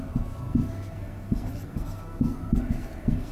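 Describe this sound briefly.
Dry-erase marker writing on a whiteboard: about a dozen short, faint strokes and taps as letters are written.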